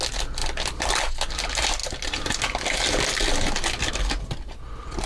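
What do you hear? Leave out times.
Plastic wrapper of a 2023 Panini Mosaic football card value pack being torn open and crinkled by hand, an irregular run of crinkles and tearing.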